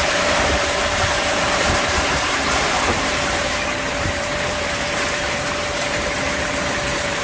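Wind buffeting the microphone and water rushing past the hull of a sailboat under way, with a faint steady tone running through.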